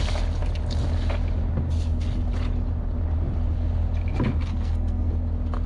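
Boat motor idling steadily, with a few light knocks and clinks of handling at the iced fish box over it.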